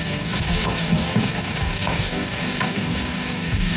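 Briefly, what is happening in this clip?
Sliced onions sizzling in melted butter in a stainless steel pot as they are stirred with a wooden spatula. The spatula knocks against the pot now and then.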